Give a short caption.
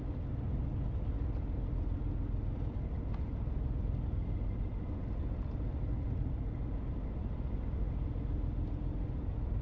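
Fishing boat's engine running steadily, a constant low drone with no change in speed.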